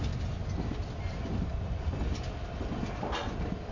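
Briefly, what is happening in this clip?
Alaska Railroad passenger train running on the track.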